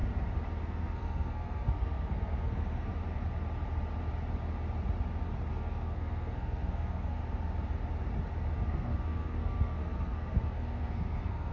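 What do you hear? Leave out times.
KiHa E130-series diesel railcar idling while standing at the platform: a steady low engine rumble.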